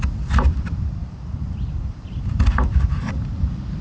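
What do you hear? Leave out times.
Large kitchen knife slicing carrots into julienne strips on a wooden chopping block.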